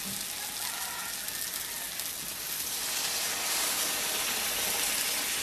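Soyabean chunks and potatoes in masala sizzling steadily in a hot kadai, with water poured into the pan partway through.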